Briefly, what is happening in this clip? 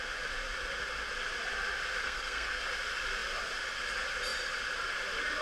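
Waterfall falling inside a cave: a steady rush and hiss of pouring water and spray.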